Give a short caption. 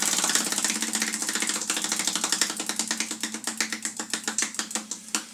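Spinning prize wheel, its clicker flapping against the rim pegs in a fast run of ticks.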